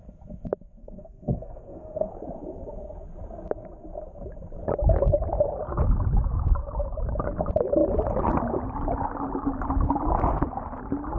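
Muffled rushing and gurgling of water heard through a microphone held underwater beside a kayak, with scattered knocks. It grows louder about halfway through and cuts off abruptly near the end as the microphone comes out of the water.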